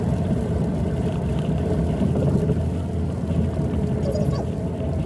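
Steady, loud low rumbling noise with no clear strokes or rhythm.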